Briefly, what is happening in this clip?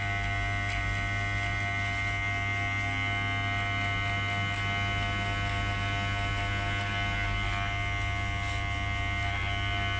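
Electric hair clipper running with a steady buzz as its blade is flicked against short hair to blend out the line of a skin fade.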